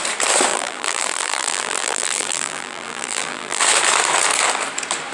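Crinkling and rustling of blind-bag packaging being handled, in three or so bursts that die down near the end.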